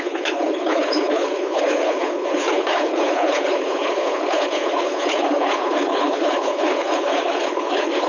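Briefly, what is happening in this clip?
JCB backhoe loader's diesel engine running steadily under load as the backhoe digs, with frequent sharp knocks and clatters as the bucket scrapes through broken stone and rubble.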